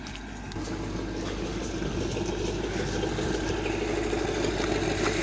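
Diesel engine of a railway recovery train running steadily, a low hum that grows louder about half a second in.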